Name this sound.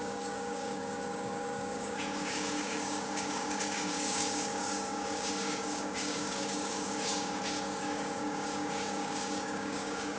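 stir stick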